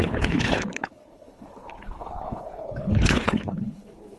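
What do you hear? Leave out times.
Scuba diver breathing through a regulator underwater.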